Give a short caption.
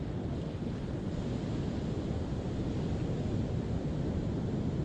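Ocean surf breaking on a rocky beach, a steady rush of waves, with wind rumbling on the microphone.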